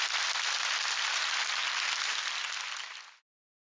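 Large audience applauding, many hands clapping together; the applause fades and cuts off about three and a half seconds in.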